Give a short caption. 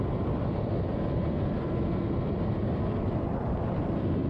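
Yamaha sport motorcycle's engine running steadily at highway cruising speed, about 130 km/h, with heavy wind rush over the microphone.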